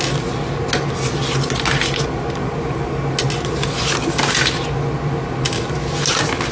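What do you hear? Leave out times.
Oracle cards being flipped and laid down on a tabletop by hand.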